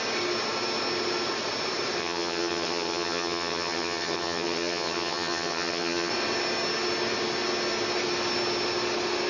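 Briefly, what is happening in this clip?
CNC router spindle and its dust-extraction vacuum running steadily over a carbon fiber sheet: a constant whine on top of a rush of air, with no change in pitch or level.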